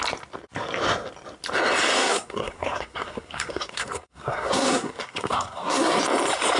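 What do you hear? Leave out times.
Close-miked eating.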